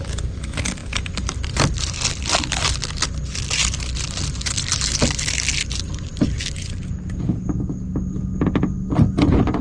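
Clear plastic protective film crinkling and tearing as it is peeled off a new chrome exterior door handle, for about seven seconds. Then a few sharp clacks near the end as the handle is gripped and pulled.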